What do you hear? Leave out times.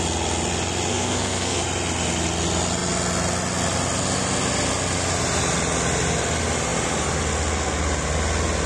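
Farm tractor's diesel engine running hard under load as it hauls a heavily loaded sugarcane trailer.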